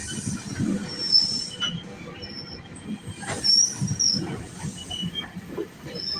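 GO Transit bilevel passenger coaches rolling past with a low rumble of wheels on rail. Short high-pitched wheel squeals come and go, the loudest about a second in and again about three and a half seconds in, with scattered clicks.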